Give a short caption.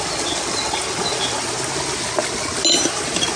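A light tap.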